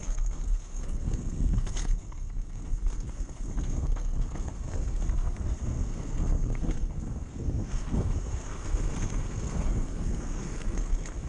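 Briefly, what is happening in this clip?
Downhill mountain bike descending fast over a rough dirt and rock track: the knobby tyres rumble over the ground and the bike rattles and knocks irregularly over rocks and ruts, with wind buffeting the microphone.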